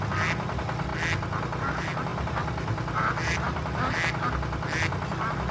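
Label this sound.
duck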